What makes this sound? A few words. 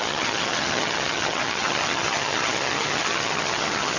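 waterfall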